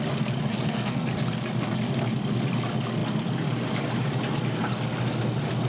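Two small portable washing machines running together: the Panda twin-tub's spin dryer spinning a load of wet jeans at high speed beside the Panda Mini's washer agitating more gently. The result is a steady motor hum with water splashing and trickling.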